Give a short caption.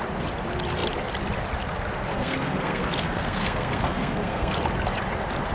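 Wind buffeting the microphone in a steady low rumble, with choppy water slapping and splashing around the kayak.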